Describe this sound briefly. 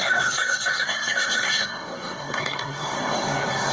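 Hand file scraping along the steel rim of a lawn mower wheel, filing off weld slag and burrs so they cannot puncture the inner tube.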